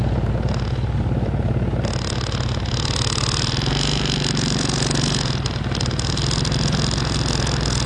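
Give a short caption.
Heavily loaded log truck's engine running steadily as it crawls along a rutted dirt track, heard from close behind. A high ringing comes and goes several times over the top.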